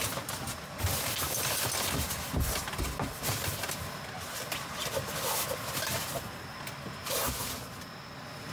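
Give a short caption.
Rear seats of a car being folded down flat by hand: clicks and handling noises, with several loud thumps as the seat backs go down, over a steady hiss.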